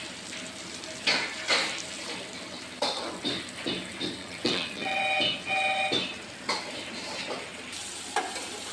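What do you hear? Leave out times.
Masala-coated pomfret sizzling as it shallow-fries in mustard oil on a large flat tawa, with frequent short clatters and scrapes.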